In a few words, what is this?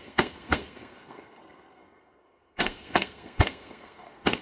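carbine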